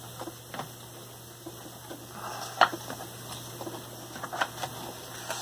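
A few scattered clicks and knocks of hard plastic from a vintage Sizzix die-cutting press being worked by hand, its lever handle raised and its die tray slid out; the loudest knock is about two and a half seconds in.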